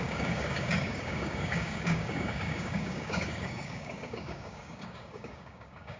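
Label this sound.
freight train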